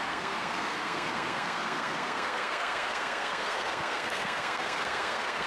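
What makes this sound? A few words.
river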